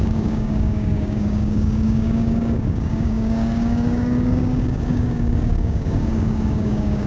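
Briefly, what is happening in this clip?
Inline-four sportbike engine running at steady cruising revs, with heavy wind rush over the microphone.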